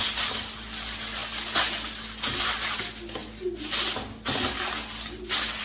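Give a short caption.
Aluminium foil crinkling and rustling in irregular bursts as a sheet is spread over a baking dish and pressed down around its rim.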